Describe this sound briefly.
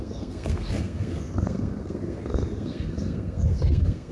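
Domestic cat purring in a low, steady rumble, with small birds chirping in the background.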